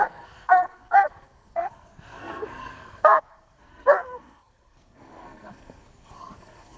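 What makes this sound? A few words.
dog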